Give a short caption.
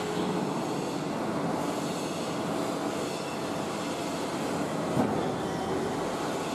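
Hydraulic breaker on an Atlas wheeled excavator hammering a brick wall.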